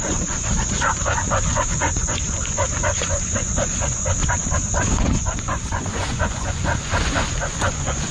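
Dog panting fast and close, heard through a camera on its harness, with a steady high insect drone behind it and one low thump about five seconds in.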